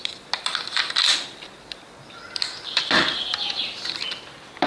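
Plastic clicks and clacks of a Lego brick pistol and its loose parts being handled: a quick run of sharp clicks in the first second or so, then a few single clicks about three seconds in and near the end.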